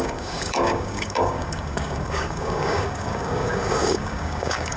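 Metal ladle knocking against the side of a cast-iron kazan twice in quick succession, each strike ringing briefly, as broth is scooped from the stew. About four seconds in comes a short slurp as the broth is sipped from the ladle.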